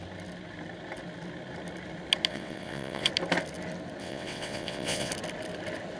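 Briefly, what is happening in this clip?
Bicycle riding on a wet road through traffic, heard from a camera mounted on the bike. Road and wind noise build steadily as it gathers speed.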